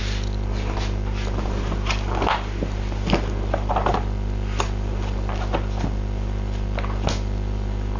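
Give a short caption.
Scattered small clicks and knocks.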